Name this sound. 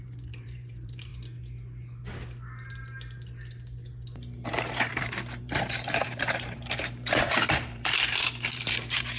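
packaging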